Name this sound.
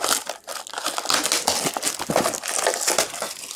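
card pack wrapper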